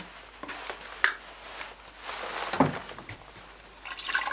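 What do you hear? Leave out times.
Tap water running into a wide-mouth plastic bottle, its tone rising steadily in pitch as the bottle fills.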